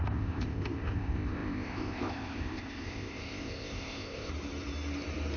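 Steady low rumble of city background noise with a faint constant hum.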